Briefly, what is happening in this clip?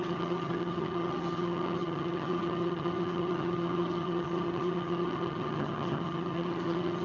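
Steady cabin noise inside an Airbus A321 taxiing: its twin jet engines running at low thrust under the even rush of the cabin air system. A constant hum and a few steady whining tones carry through.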